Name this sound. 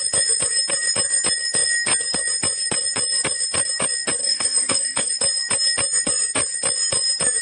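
bell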